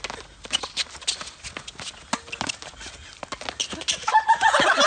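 Tennis volley rally at close range: sharp, irregular pops of the ball on racket strings, mixed with footsteps and shoe scuffs on a hard court. About four seconds in, voices break into laughter.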